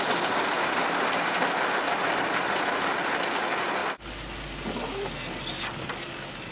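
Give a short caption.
Heavy rain pouring down, a dense steady hiss.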